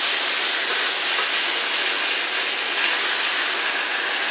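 Pad thai rice noodles frying in a hot pan, a steady crackling sizzle. A short sharp sound comes near the end.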